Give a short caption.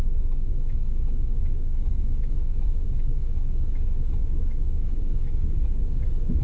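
Steady low rumble of a car driving, engine and road noise heard inside the cabin.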